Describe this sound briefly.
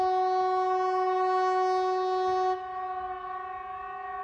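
'Hesa Fredrik'.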